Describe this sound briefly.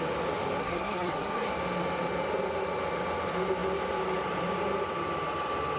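Steady mechanical whine from the hydraulics of a 1:8 scale RC tipping trailer as its bed is raised, over the steady din of a busy exhibition hall.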